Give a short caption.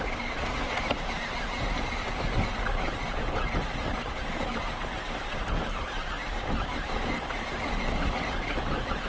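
Close-up sound of an RC car driving over dry leaf litter: a steady motor and drivetrain whine under the crackle and crunch of dry leaves beneath its tyres.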